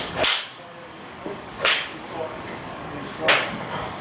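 Sharp cracks of golf clubs striking balls off a driving-range mat, about five in four seconds, one of them about half a second in as the golfer's downswing meets the ball.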